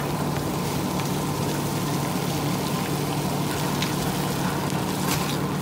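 Water at a rolling boil in a steel pot: a faint, steady bubbling hiss with a few small pops, the clearest about three and a half to four and a half seconds in, over a low steady hum.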